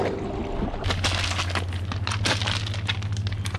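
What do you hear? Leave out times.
Lake water splashing and sloshing around a wading horse's legs, with wind on the microphone.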